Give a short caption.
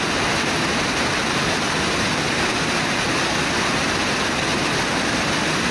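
Steady rush of river water, an even hiss that does not change.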